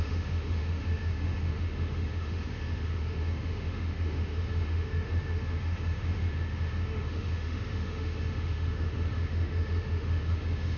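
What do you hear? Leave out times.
Container freight train's wagons rolling past with a steady low rumble.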